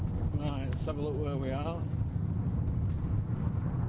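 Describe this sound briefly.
Steady road and engine noise heard inside a moving car's cabin.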